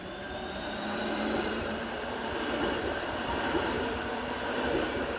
Sound effects > Vehicles
tram-samsung-13
tram, outside, tramway, vehicle